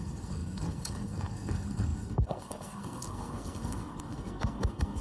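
Wire whisk stirring a thick egg-yolk and powdered-sugar mixture in a glass bowl: a soft scraping, broken by a few sharp taps of the whisk against the glass, the loudest about halfway through and two close together near the end.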